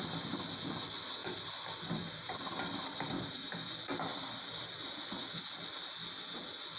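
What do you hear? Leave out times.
Grated onion and peas sizzling in an aluminium pot while a wooden spoon stirs them, knocking and scraping against the pot.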